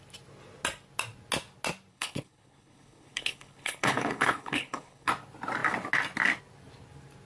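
Plastic toy eggplant halves tapped together in about five sharp clicks, followed by two bursts of crackling rasp as the velcro pads on the cut faces of the toy fruit are handled and pressed together.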